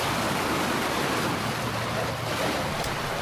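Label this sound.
surf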